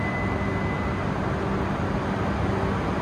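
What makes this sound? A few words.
train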